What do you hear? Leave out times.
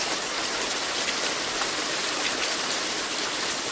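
Steady heavy rain, a dense even hiss that does not let up.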